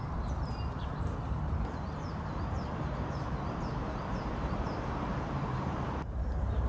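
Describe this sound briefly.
Small birds chirping, short high calls repeated many times, over a steady outdoor background hiss and rumble.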